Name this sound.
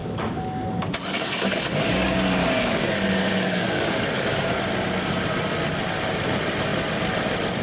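car engine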